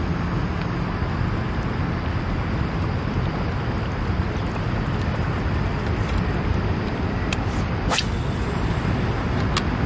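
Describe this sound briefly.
Steady low rumble of distant road traffic.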